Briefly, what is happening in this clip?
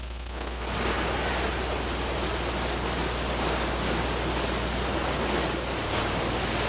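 Canal lock filling: water gushing in through the upper gate and churning loudly in the narrow brick chamber in front of a narrowboat's bow.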